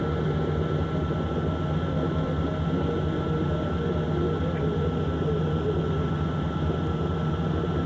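Steady low engine drone of a slowly moving vehicle, heard from on board, with a thin constant high tone running over it.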